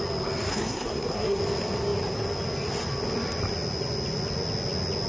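A colony of European honeybees buzzing steadily in an opened hive, a low even hum with a thin high steady tone above it.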